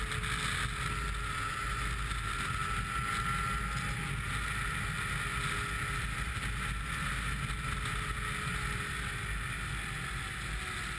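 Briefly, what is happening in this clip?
Snowmobile engine running at trail speed.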